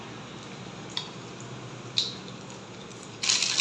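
A dog chewing and smacking its mouth on a soft piece of banana pancake, starting about three and a half seconds in. Before that there is only faint room noise with a couple of small ticks.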